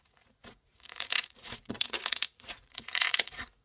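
Crunchy blue slime with small white beads pressed and squeezed by hand, giving crisp crackling pops. The pops come in several bursts after a quiet first second.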